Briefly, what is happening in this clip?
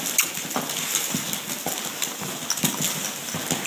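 A horse's hoofbeats on soft dirt arena footing as it canters on the lunge line, faint and irregular.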